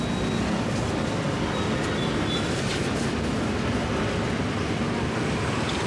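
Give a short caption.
Steady street traffic noise running on.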